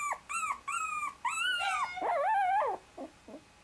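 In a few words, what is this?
puppy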